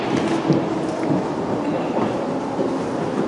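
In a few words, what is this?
drill rifle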